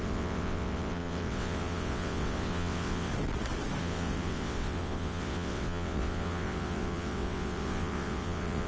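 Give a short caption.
Yamaha FZ-09's three-cylinder engine pulling steadily at highway speed, its note holding or climbing slowly as the throttle is held, with a few short dips. Heavy wind rush on the microphone sounds over it.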